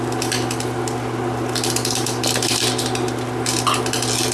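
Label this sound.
dishes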